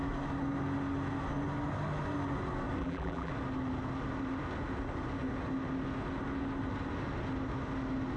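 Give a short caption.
Mini jet boat's engine running hard as it drives up through rapids, with the rush of whitewater underneath.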